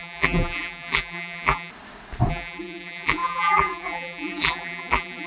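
Sharp single clicks of a computer mouse at irregular intervals, a little under one a second, as on-screen ink tools are picked and a pen stroke is drawn.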